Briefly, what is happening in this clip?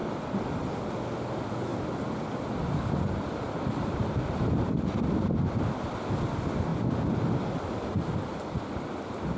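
Strong wind buffeting the microphone over a rough, whitecapped sea, with the sea's wash underneath.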